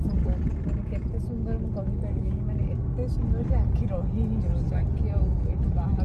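Steady low rumble of engine and road noise inside a moving coach at cruising speed.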